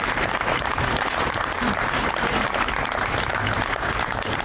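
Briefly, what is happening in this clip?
Audience applauding, a dense steady clapping from a crowd.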